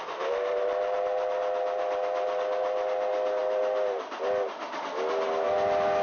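Steam locomotive's chime whistle sounding a chord: a long blast, a short one about four seconds in, then another long blast, over the steady chuffing and hiss of the engine working hard.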